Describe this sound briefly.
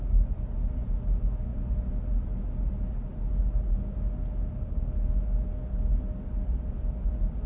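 Cabin noise of a bus cruising at about 75 km/h through a road tunnel: a steady low rumble from the engine and tyres, with a steady mid-pitched hum on top.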